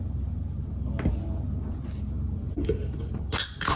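Aluminium drink can being opened by its ring-pull: two sharp cracks close together about three and a half seconds in, after a few faint taps.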